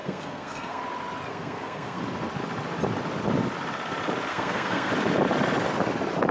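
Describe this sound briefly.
Safari minivan driving over a rough dirt track: engine and tyre noise with wind buffeting the outside-mounted microphone, and knocks and rattles as the van bumps along.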